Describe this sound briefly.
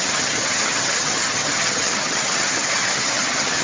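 Waterfall pouring over rock close by: a steady, dense rush of falling water.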